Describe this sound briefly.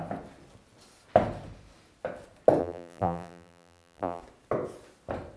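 Footsteps climbing steep wooden stairs, about nine knocks at an uneven pace, each with a short echo in a small stone-walled room.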